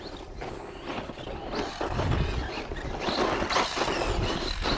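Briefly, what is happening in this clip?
Rlaarlo Omni-Terminator electric 1:10 RC monster truck driving over a loose dirt track.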